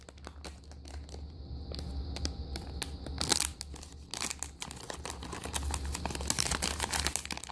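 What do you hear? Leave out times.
A Puppy in My Pocket blind bag crinkling as it is handled and torn open by hand.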